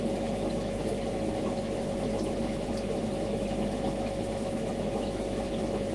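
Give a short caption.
Aquarium filter running: water trickling and bubbling steadily over a constant hum.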